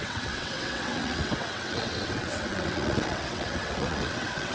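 Busy street noise with voices in the background: a steady din with a sharp knock at the start and a lighter one about a second in.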